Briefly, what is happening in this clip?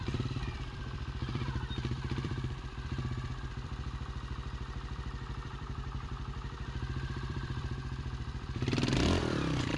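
Trials motorcycle engine ticking over between sharp throttle blips as it is ridden up and over rocks.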